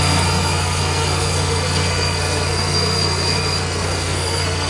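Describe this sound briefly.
Cammed 5.7 Hemi V8 with a TorqStorm centrifugal supercharger fitted, idling steadily, with a faint steady high tone above the engine note.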